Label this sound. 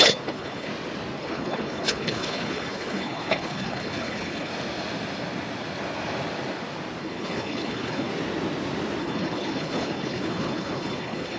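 camping kettle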